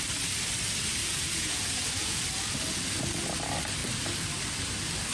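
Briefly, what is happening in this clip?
N-gauge model trains running around a layout's track, heard as a steady even noise with no clear rhythm.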